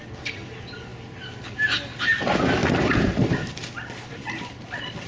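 Staffordshire bull terrier dashing through a fabric agility tunnel: a brief loud rustling, flapping scuffle about two and a half seconds in. Faint bird chirps in the background.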